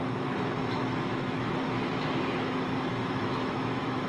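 Steady mechanical running noise with a constant low hum and a faint high whine, and a light tick about every second and a half.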